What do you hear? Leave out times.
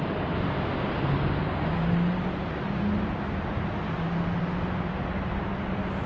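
Steady city traffic noise with a low engine hum that shifts up and down in pitch now and then.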